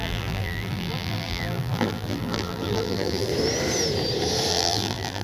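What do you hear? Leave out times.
Freewing JAS-39 Gripen's 80 mm 12-blade electric ducted fan whining, its pitch rising and falling with the throttle as the RC jet lands and rolls out on the runway.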